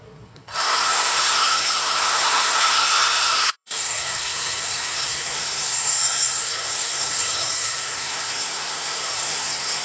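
Corded electric drill boring a hole into a metal motorcycle exhaust silencer (dB killer). The motor runs under load, its pitch sagging and recovering about two seconds in. It cuts out briefly, then runs steadily and slightly quieter, and winds down in pitch at the end.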